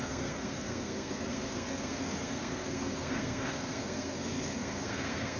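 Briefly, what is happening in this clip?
Steady hiss of coolant mist spraying from a nozzle over a CNC machining centre's running spindle, as a flat drill bores into a tapered part. A few faint, short bursts of cutting noise rise now and then.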